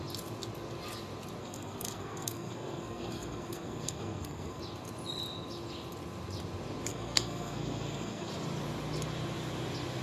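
Two kittens chewing shrimp shells, with small irregular crunching clicks throughout and one sharper click about two-thirds of the way through.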